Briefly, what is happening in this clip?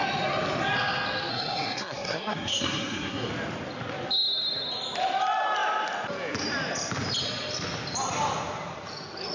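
Basketball bouncing on a hardwood gym floor during a game, with players' voices calling out, echoing in a large hall.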